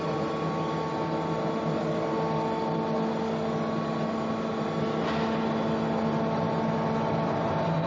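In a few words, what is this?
CNC lathe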